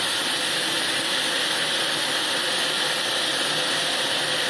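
Steady machinery noise of a food-processing line: an even, unbroken hiss with a faint hum under it.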